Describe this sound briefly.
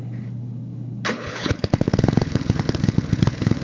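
A 10 hp Tecumseh single-cylinder engine on a BCS two-wheel tractor being started.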